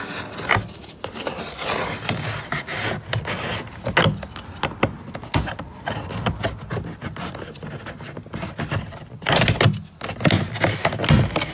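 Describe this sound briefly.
Plastic interior door trim on a Toyota RAV4 being pried loose with a plastic measuring cup.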